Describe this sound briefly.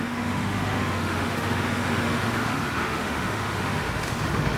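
Nissan Patrol GU 4WD's engine running at low revs as the vehicle crawls slowly over rough ground, growing a little louder as it comes closer.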